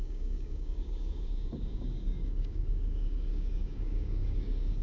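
Toy train running along wooden BRIO track, its wheels and motor making a steady low rumble close to the microphone.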